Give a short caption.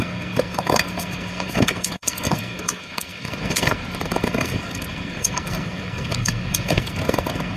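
Light, irregular metallic clicks and taps as a tenor saxophone key and small repair tools are handled, over a faint steady hum.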